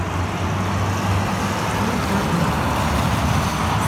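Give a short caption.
Road traffic.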